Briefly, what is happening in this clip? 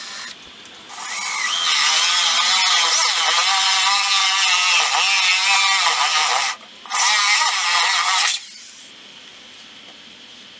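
Cordless drill driven in short bursts, with clicks and knocks of work on a cast-iron stand and its wooden top.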